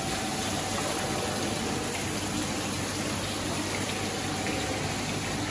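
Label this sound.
aquarium filter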